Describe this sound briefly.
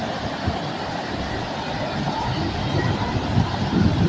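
Waterfall cascades pouring down a rock face, a steady rushing roar.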